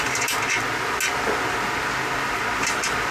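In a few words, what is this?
metal parts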